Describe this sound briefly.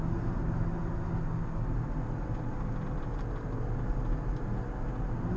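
JCB Fastrac 4220 tractor's six-cylinder diesel running steadily under load while plowing snow, heard from inside the cab.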